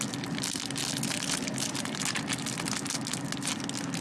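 Plastic crinkling and crackling in irregular bursts, over a steady low hum.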